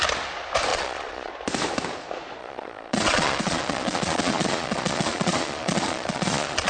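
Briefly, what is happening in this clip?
Fireworks display.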